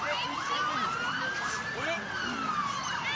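An emergency vehicle siren wailing, its pitch rising slowly for about two seconds and then falling. Quicker rising-and-falling chirps repeat over it.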